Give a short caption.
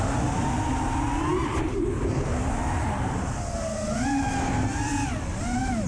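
FPV quadcopter motors whining, their pitch rising and falling with the throttle over rushing wind on the onboard camera's microphone.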